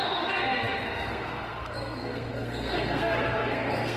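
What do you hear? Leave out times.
Futsal ball thudding as it is kicked and bounces on the hard court, with players shouting to each other.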